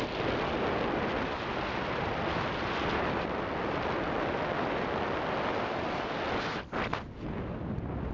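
Steady rush of wind over the microphone during paraglider flight, dropping away briefly about six and a half seconds in and again near the end.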